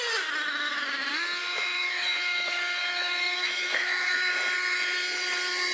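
LRP S8BX 1/8-scale nitro buggy's glow engine running hard: its pitch dips and climbs in the first second and a half, then holds a steady high-pitched whine.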